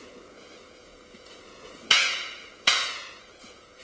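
Two sharp clacks of wooden training sticks striking each other, a little under a second apart, each ringing on briefly in an echoing hall.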